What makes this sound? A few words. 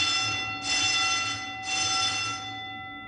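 fire alarm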